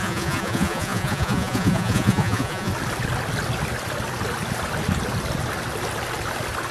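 Airbus A300-600ST Beluga's turbofan engines heard from afar on approach: a steady rumbling noise.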